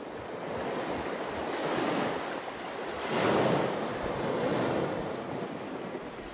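Surf-like wash of noise, like waves rolling in: it builds up from faint, swells in three surges and eases off again.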